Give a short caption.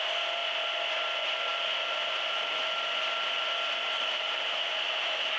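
Hanta Duster 300 area-rug dusting (beating) machine running steadily with a rug inside, a steady mechanical whirr with a fixed whine.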